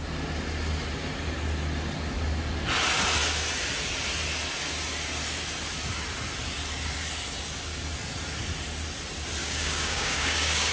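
GNR(I) compound 4-4-0 steam locomotive No. 85 Merlin letting off steam with a loud hiss over a low rumble. The hiss starts suddenly about three seconds in, swells again a second or two before the end, then stops sharply.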